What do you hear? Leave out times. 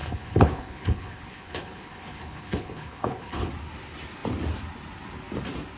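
A series of irregular light knocks and clicks as a perforated metal sheet is worked into the groove of a wooden frame with a small hand tool, and the frame is handled on a workbench.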